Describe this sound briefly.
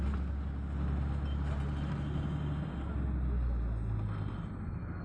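A moving road vehicle's engine drones steadily over road and traffic noise.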